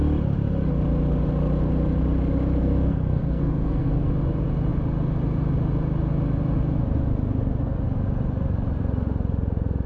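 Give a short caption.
Royal Enfield single-cylinder motorcycle engine running under way.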